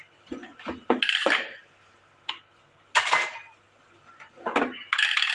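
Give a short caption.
Kitchenware being handled: a metal bowl and other dishes and utensils knocking and clattering against each other and the counter in irregular clanks.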